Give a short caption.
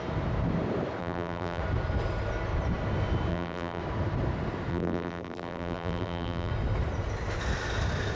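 Loaded stone wagons of a freight train rolling slowly past on curved track, a continuous rumble and clatter of wheels on rail.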